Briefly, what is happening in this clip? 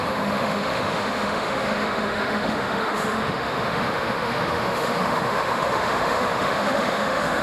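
Diesel multiple unit passing close by.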